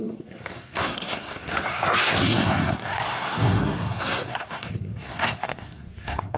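Paper rustling as a notebook page is turned, loudest about two seconds in, followed by a few light taps and rubs of handling.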